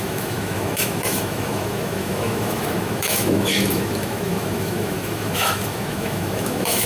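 Steel spoon clinking and scraping against a stainless steel bowl while scooping soaked bread in milk: about six short clinks, the loudest a little over two and a half seconds in.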